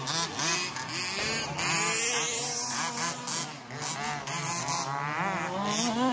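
Several electric 2WD RC buggies racing, their motors whining in quick rising and falling sweeps of pitch as they accelerate and brake around the corners.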